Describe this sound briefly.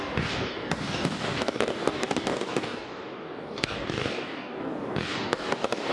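Fireworks display: aerial fireworks bursting in a continuous barrage, many sharp bangs following close on one another and overlapping without a pause.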